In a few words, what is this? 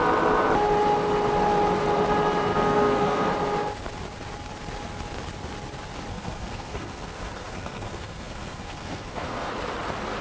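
film music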